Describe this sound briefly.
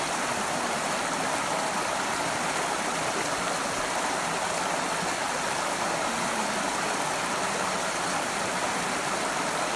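A stream running over rocks, giving a steady, even rush of water.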